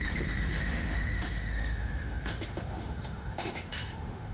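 Metal spatula clinking and scraping against a large steel wok as vegetables are stir-fried, with a few sharp clinks in the second half. Underneath are a steady low rumble and a steady high whine that fades out about halfway through.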